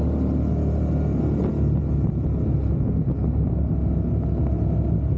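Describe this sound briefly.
Motorcycle engine running under way, its pitch slowly rising and falling as the revs change, over a steady low rumble.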